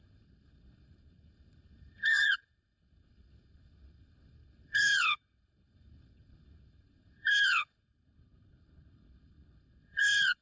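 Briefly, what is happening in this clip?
A deer-calling sound.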